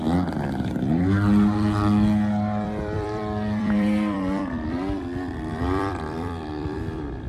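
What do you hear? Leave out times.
Large radio-controlled aerobatic airplane flying overhead, its propeller drone rising and falling in pitch as the throttle is worked through manoeuvres.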